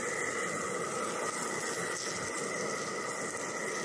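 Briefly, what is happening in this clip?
Rump steak and mushrooms sizzling steadily on a hot Robens Bighorn cast-iron pan.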